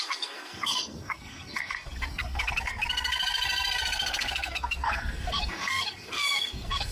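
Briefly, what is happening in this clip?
Recorded calls of a rail-family waterbird, the 'trích' of a bird-trapping lure track: a steady run of short clicking notes.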